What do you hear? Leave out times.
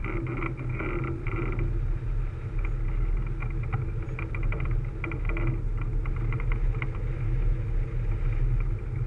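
Steady wind rush and low buffeting from airflow over a camera mounted on a hang glider's wing in flight.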